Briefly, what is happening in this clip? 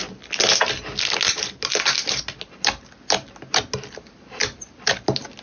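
Hands squishing and kneading thick slime.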